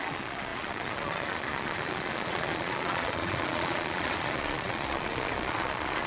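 Garden-scale model freight train rolling on its track: a steady, noisy rumble of wheels on rails, a little louder midway as the boxcars pass close.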